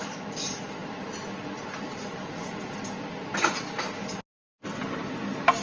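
Metal spatula scraping and clinking against a non-stick frying pan as it works under a pancake to flip it, a few scattered clicks over a steady faint hiss. The sound cuts out completely for a moment about four and a half seconds in.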